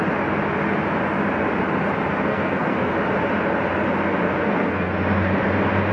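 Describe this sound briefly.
Boeing 757-300 turbofan engines running on the apron, a steady jet rush.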